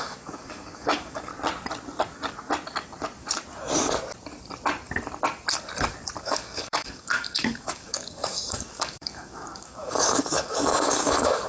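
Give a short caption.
Close-up mouth sounds of eating spicy enoki mushrooms.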